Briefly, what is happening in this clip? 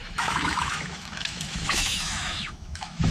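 Water trickling and splashing around a fishing kayak in two short spells, with a few light clicks.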